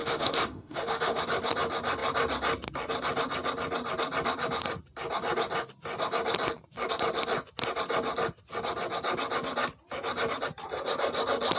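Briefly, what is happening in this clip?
A slim steel hand file rasping back and forth across the tip of a brass-wire eel hook. It runs in long stretches of strokes.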